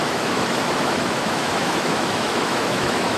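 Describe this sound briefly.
River running with a steady, even rush of water.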